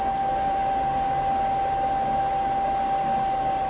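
A pause with no speech: only a steady high-pitched whine and an even hiss from the recording.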